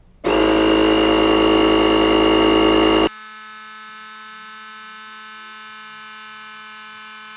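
The built-in air compressor of a JOMGAND JQP3750 jump starter starts about half a second in and runs with a steady motor hum while inflating a bicycle tire. A little after three seconds the hum drops suddenly to a much quieter steady hum.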